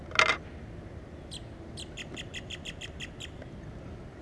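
A bird calling a quick run of about a dozen short, high chirps, roughly five a second, after a brief louder sound near the start.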